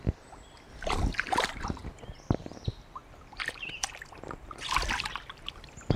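Uneven splashing and sloshing of shallow creek water from a hooked smallmouth bass thrashing at the surface as a hand reaches in to grab it, with several sharp splashes.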